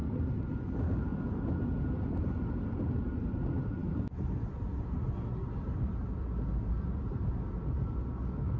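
Steady low rumble of road, tyre and wind noise inside a moving car's cabin, with two brief clicks, one about three and a half seconds in and one near the end.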